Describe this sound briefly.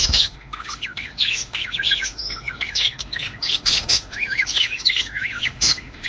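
Budgerigars chattering and warbling: an unbroken stream of rapid chirps, twitters and squawks.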